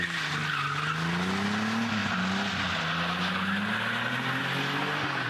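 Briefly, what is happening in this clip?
Opel Omega sedan drifting.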